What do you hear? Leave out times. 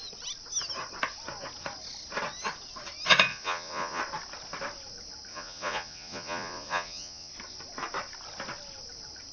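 A long thin rolling pin (oklava) rolling out thin sheets of dough on a floured wooden table, with several runs of rolling and many taps and knocks of the pin and hands on the board.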